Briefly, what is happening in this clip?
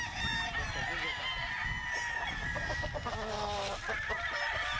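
Many game roosters crowing over one another, with hens clucking, in a dense, continuous chorus of overlapping calls.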